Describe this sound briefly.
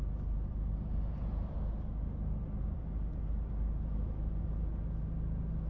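DAF truck's diesel engine running under way, heard inside the cab as a steady low drone mixed with road and tyre noise.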